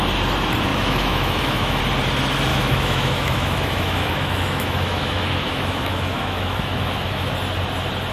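Steady low machinery hum with an even rushing noise over it.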